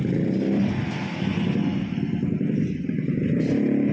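Motorcycle engine running, with road traffic noise.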